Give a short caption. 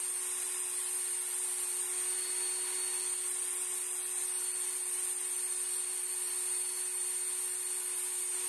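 Work Sharp knife sharpener's belt motor running steadily at top speed with a constant high whine, as a kitchen knife is drawn across the abrasive belt through the sharpening guide.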